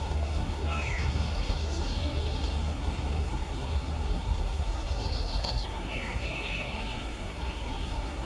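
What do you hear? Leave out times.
Small woodland birds calling and singing on and off: many short chirps and rapid trills, with brief gliding notes later on. Under them runs a steady low rumble.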